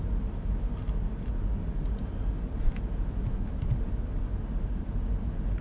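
Steady low background rumble, with a few faint clicks of computer keys being typed.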